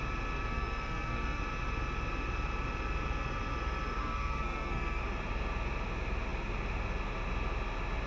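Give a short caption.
Helicopter in flight, heard from inside the cabin: a constant low rumble with a steady high engine whine over it, unchanging throughout.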